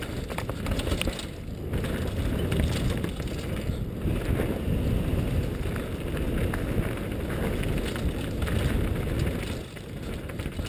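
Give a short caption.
Wind rushing over a helmet camera and the tyre noise of a Cove Shocker downhill mountain bike running fast down a gravel road.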